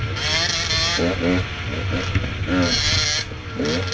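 Dirt bike engines running on the move, their pitch climbing and dropping again and again as the throttle is opened and closed, under a steady rush of wind on the microphone.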